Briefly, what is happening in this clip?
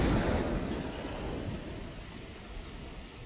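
Small waves breaking and washing up onto a sandy beach.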